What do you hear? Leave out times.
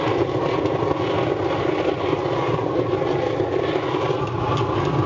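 A 300 kW waste-oil burner firing into a steel drum furnace: a steady, loud rushing noise of the oil flame.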